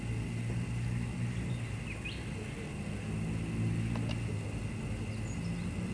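Diesel-hydraulic shunting locomotive NB30's engine running steadily as it moves slowly through the yard, with a few short bird chirps above it.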